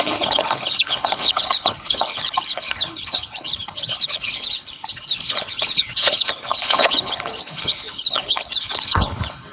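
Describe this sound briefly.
A cage full of young chicks peeping, many short high chirps overlapping throughout. A few sharp knocks break in.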